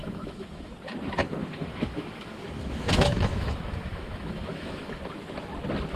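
Wind and water rushing past a sailboat under sail, with a few short sharp sounds, the loudest about two and a half seconds in.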